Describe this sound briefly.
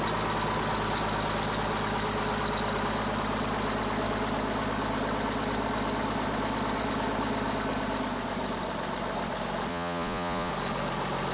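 A 1969 International 826 tractor's six-cylinder engine starting.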